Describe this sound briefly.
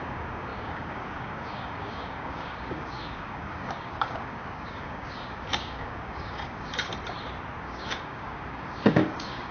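Scattered light metal clicks and taps from handling the Singer Stylist 522's lower gears and shafts as the new gears are fitted, over steady background noise with a low hum.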